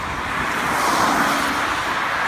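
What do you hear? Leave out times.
Road traffic on a multi-lane highway: a steady noise of tyres and engines that swells as vehicles pass.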